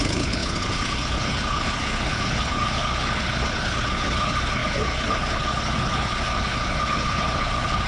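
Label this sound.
generator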